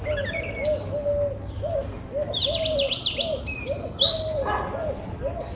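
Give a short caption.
Many birds chirping and calling from a leafy tree, with short high chirps overlapping throughout.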